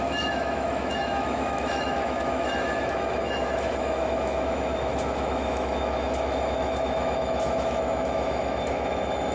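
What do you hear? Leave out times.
EMD GP40PH-2 diesel locomotive running slowly around a tight curve with a passenger car, its engine giving a steady rumble under sustained high squealing from the wheels on the curved rail.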